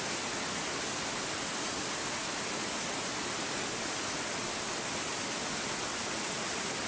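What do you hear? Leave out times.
Small waterfall splashing into a rocky pool: a steady, loud rush of water.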